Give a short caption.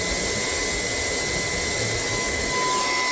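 NUUK REN GO cordless mini vacuum cleaner running at full speed with a steady high whine.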